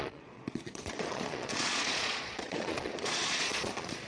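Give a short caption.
Fireworks going off.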